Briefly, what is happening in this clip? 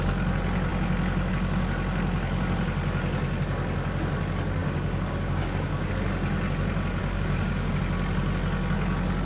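Tractor engine running steadily, a low continuous hum heard from the seat of the front-loader tractor.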